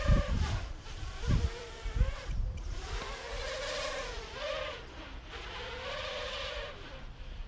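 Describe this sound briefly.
ZMR 250 racing quadcopter's brushless motors and propellers buzzing in flight, the whine rising and falling in pitch again and again as the throttle changes.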